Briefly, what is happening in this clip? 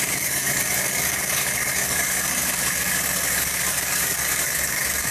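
Chiltern Mill Single model steam engine running steadily on steam from an electric boiler, belt-driving a small dynamo, with a constant high hiss over the mechanical running.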